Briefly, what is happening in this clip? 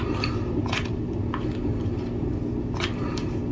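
Irregular small clicks and crackles from a hot glue gun being worked with its nozzle in a drywall hole, over a steady low hum.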